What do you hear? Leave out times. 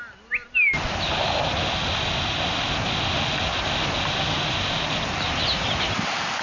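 Birds calling outdoors: a run of short rising chirps.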